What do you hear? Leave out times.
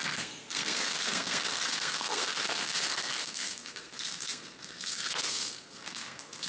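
Pink printed wrapping crinkling and rustling in irregular handfuls as a small package is wrapped by hand, with brief quieter pauses.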